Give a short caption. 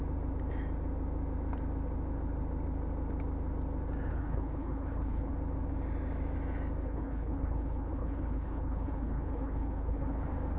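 Steady low hum and rumble inside a car's cabin, with a few faint clicks.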